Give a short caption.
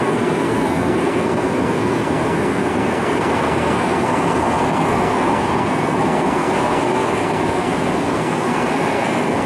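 Tokyo Metro 05 series subway train (set 14, car 05-214) running underground, heard from inside the car.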